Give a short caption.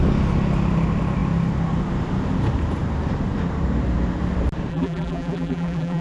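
City street traffic: cars running and passing with a steady low rumble.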